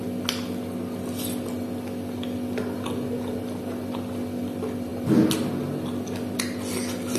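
Close-up eating sounds: a person chewing a mouthful of rice and pork with small, scattered mouth clicks, and one louder short sound about five and a half seconds in, over a steady low background hum.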